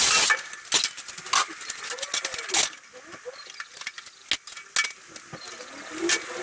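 A power tool cutting through sheet steel with a loud hissing noise, which stops about half a second in. After it come scattered sharp clicks and clinks of the cut steel panel being handled.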